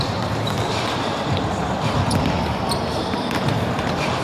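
Several basketballs bouncing on a hardwood court, with irregular, overlapping thuds from more than one ball at a time, over a steady background hubbub.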